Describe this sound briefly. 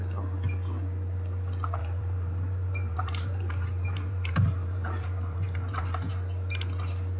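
Scattered mouse clicks and small knocks while a mesh is set up on a computer.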